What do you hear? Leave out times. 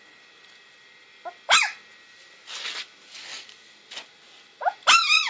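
Young puppy giving short, high-pitched yelps and little barks.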